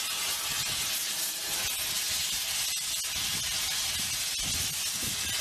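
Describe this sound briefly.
Oxy-fuel rosebud heating torch burning with a steady loud hiss and a low fluttering rumble, its flame played over frozen rust and dirt in a steam locomotive's smokebox to thaw it; a few sharp clicks cut through.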